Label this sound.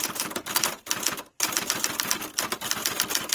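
typewriter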